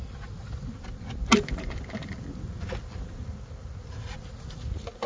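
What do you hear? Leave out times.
Honeybees buzzing steadily around an opened hive. Wooden hive parts knock and scrape as they are handled.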